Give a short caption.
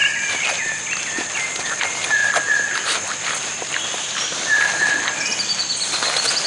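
Rainforest ambience.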